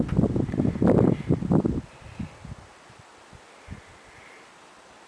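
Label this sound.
rifle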